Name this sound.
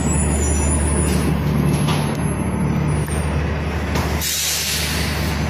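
bus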